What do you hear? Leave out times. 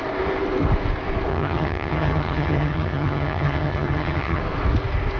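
Wind buffeting an action camera's microphone while riding a mountain bike, a constant low rumble.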